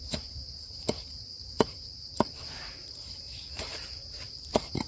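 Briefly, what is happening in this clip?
Steady, high-pitched drone of jungle insects such as crickets.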